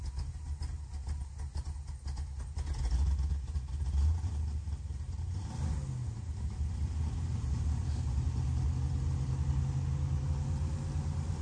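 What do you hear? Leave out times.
1951 Chevrolet 3100 pickup's engine running with a steady low rumble, revved briefly a few times.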